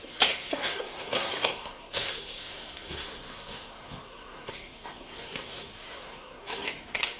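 Scattered small knocks, taps and rustles of a gift box and its packaging being handled as a candle holder is packed back into it.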